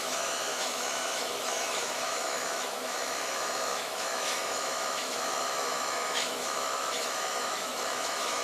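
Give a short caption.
Small battery-powered electric eraser running with a steady motor whine, its spinning rubber tip worked across airbrushed card to lift paint, with small irregular changes in the sound as the tip moves and presses.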